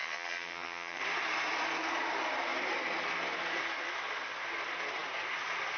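Model train running on the layout track: a steady rumble of wheels on the rails with a faint electric motor hum.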